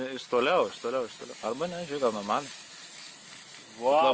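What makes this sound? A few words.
spray can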